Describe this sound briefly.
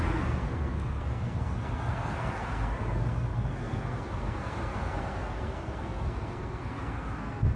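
Road traffic: a motor vehicle's engine running steadily close by.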